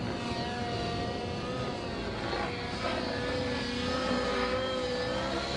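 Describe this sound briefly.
Small engine of a radio-controlled model aircraft running at high revs, its pitch rising and falling over and over as it flies.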